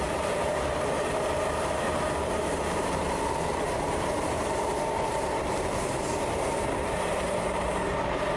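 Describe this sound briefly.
Kawasaki Heavy Industries C151 metro train running in a tunnel, heard from inside the car.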